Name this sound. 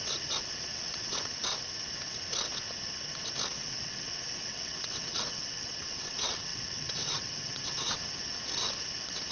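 fire steel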